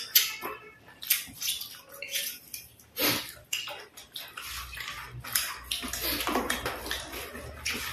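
Two people eating rice and chicken curry by hand, making short, irregular wet smacking and squishing sounds from mouths chewing and fingers mixing rice on plates.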